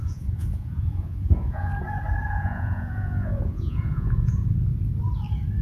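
A rooster crowing once, a drawn-out call of about two seconds that drops in pitch at its end, followed by a few short chirps, over a steady low rumble.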